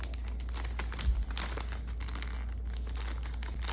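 Plastic snack bag of popcorn crinkling as a child's hands pull at its top to open it, with one dull thump about a second in.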